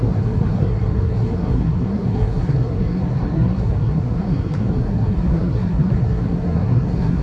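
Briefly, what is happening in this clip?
Steady cabin noise inside an Airbus A320 on its descent, heard at a window seat over the wing: an even, deep roar of the engines and rushing air, with a faint steady hum running through it.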